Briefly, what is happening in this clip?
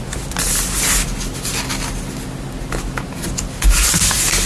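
Sheets of paper being handled and shifted.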